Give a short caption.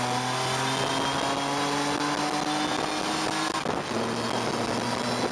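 A BMW E34 race car's engine heard from inside the stripped cabin, running hard at racing speed. Its pitch climbs as the car accelerates and breaks off at gear changes, over steady wind and tyre noise.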